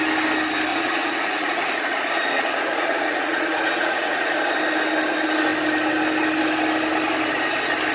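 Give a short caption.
A carpet-cleaning hot-water extraction machine's vacuum running steadily while its wand works a wool rug: a constant rushing noise with a steady hum.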